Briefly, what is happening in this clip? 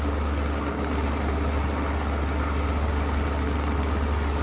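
Plastic-film agglomerator running: its motor-driven rotor spins in the steel drum and chops clean waste plastic film fed into it, a steady machine hum with a deep low drone.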